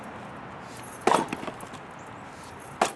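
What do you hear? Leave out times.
Two sharp blows of a heavy fireman's axe biting into red oak as it is split.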